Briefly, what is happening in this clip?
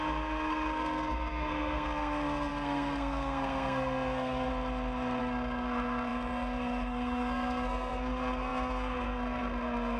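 2003 Honda CBR600RR's 599 cc inline-four engine running hard at high revs on track, its note rising and falling slowly through the bends.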